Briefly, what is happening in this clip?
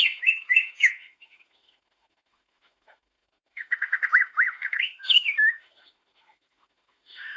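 Cucak ijo (green leafbird) singing.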